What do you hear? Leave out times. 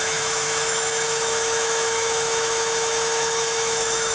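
Router spindle on a hobby CNC router running steadily at high speed, a high whine, while it cuts holes in a plywood sheet.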